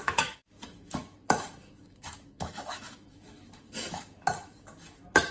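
Metal spoon clinking and scraping against a stainless steel mixing bowl as sliced beef and herbs are tossed, in irregular clatters, the loudest about five seconds in.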